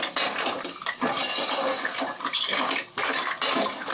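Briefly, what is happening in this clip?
Mussels in their shells being stirred with a wooden spoon in a stainless steel pot, the shells clacking against each other and the pot over a sizzle.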